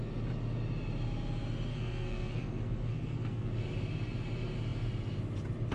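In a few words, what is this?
tractor engine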